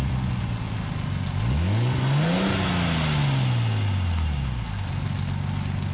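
1991 Nissan Skyline's engine idling steadily, revved once about one and a half seconds in: the pitch climbs for about a second, then falls slowly back to idle.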